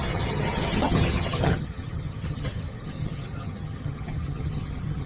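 Rusich metro car doors sliding shut with a loud hiss, ending in a sharp knock about one and a half seconds in. Then the standing car gives a low, steady rumble.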